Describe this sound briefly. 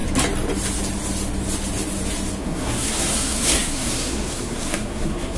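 A cardboard product box being opened and a small table fan lifted out: soft, scattered rustling and scraping of cardboard and packaging, over a steady low hum.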